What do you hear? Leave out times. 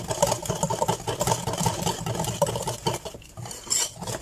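Wire whisk beating brownie batter in a glass bowl.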